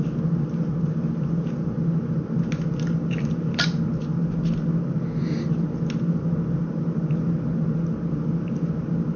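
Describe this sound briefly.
Scattered light clicks and taps of a GEPRC CineLog 35 cinewhoop drone's plastic frame, ducts and small screws being handled and worked on by hand, over a steady low hum.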